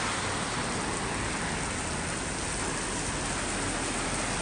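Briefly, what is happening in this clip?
Steady rain falling, an even continuous hiss.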